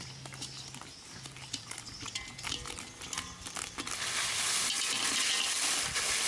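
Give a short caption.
Ice cubes poured from a plastic bag into a steel wok, clattering in two long spells.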